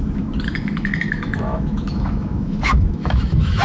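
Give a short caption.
Water splashing and sloshing around a small boat, coming in several louder spells, with scattered sharp knocks and clicks.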